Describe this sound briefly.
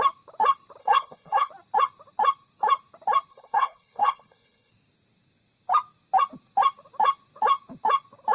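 White-breasted waterhen (ruak-ruak) lure call.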